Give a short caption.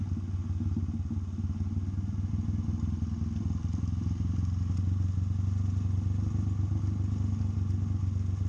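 Motorcycle engine running steadily while being ridden.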